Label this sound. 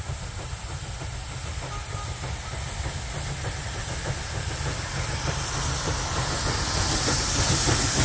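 steam locomotive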